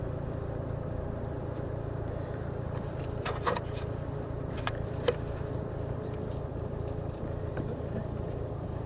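Parked army helicopter's engine running on the ground, a steady low hum with a faint steady tone over it. A few sharp clicks come around the middle.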